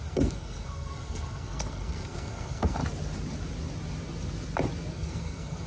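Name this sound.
rocks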